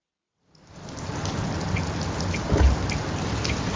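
Rain falling on a car, heard from inside the cabin. It fades in over the first second to a steady hiss with single drops ticking, plus one dull thump a little before the end.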